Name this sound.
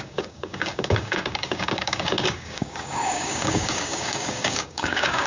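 tool handling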